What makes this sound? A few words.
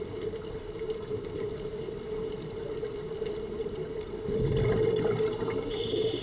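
scuba regulator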